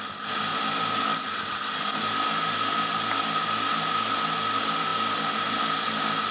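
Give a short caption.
Electric motor spinning a steel wood-splitting bit, running steadily with a high-pitched whine as wood is pressed against it.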